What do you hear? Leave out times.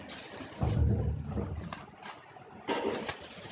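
Four-head weigher chips packing machine running.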